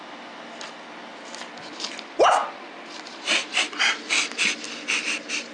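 A dog gives one short bark that falls in pitch, then sniffs in a quick run of short, hissy puffs.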